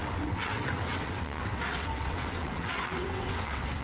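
Diesel engine of a heavy flatbed truck running close by, a steady low rumble, with short hissing noises about half a second, two seconds and three seconds in.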